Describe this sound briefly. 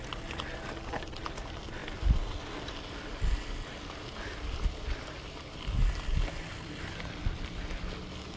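Hardtail mountain bike rolling over loose gravel and dirt: a steady tyre rumble with small rattles and clicks from the bike, broken by several short low thumps.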